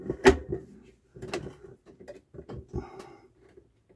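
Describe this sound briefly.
Handling noise from a CD changer's plastic faceplate and sheet-metal chassis being fitted and turned over on a bench: irregular clicks, knocks and light rattles, with a few louder knocks scattered through.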